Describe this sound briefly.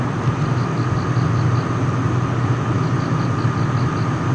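Outdoor ambience with a steady low engine rumble and a faint hum.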